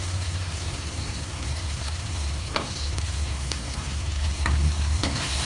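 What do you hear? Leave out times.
Chilli spice paste with leaves and lemongrass sizzling as it is sautéed in a metal wok, stirred with a spatula that clicks and scrapes against the pan now and then.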